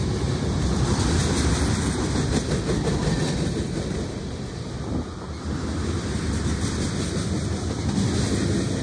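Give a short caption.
Freight train cars, mostly covered hoppers, rolling past close by.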